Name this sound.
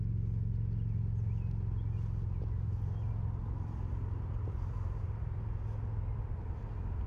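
engine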